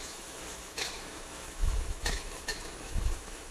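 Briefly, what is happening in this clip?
Long metal spatula scraping and knocking against a wok as cabbage is stir-fried, a handful of irregular strokes over a steady sizzle.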